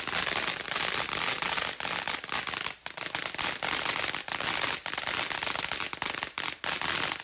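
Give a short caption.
Consumer fireworks crackling and popping in a rapid, dense stream of sharp cracks, with brief lulls.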